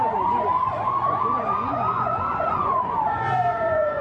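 Police sirens sounding together: one slow wail gliding up and then down, and a second fast warble at about three cycles a second that stops about two-thirds of the way in. Steady held tones join near the end.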